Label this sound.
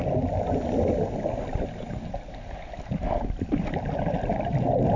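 scuba bubbles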